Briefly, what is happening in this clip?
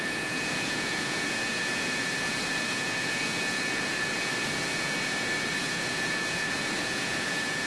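Lockheed F-104 Starfighter's J79 turbojet running steadily: a loud rushing noise with a high, unchanging whine.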